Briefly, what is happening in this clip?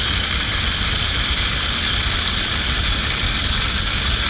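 Steady hiss of flowing river water, with a low rumble underneath.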